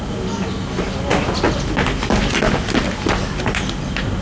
runner passing by
field-recording, footsteps, running, run-passing